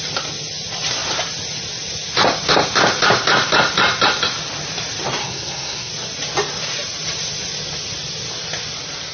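A metal spoon stirring and scraping food in a pot: a quick run of about a dozen strokes, some five a second, about two seconds in, then a few lone clicks, over steady hiss and a low hum.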